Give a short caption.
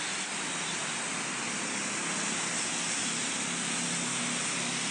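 Road traffic on a rain-wet street: a steady hiss of tyres and spray with a low engine hum from passing buses and cars.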